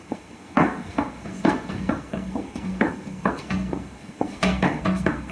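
A string of faint, sharp clicks and taps, irregular at about one or two a second, over a faint steady low hum.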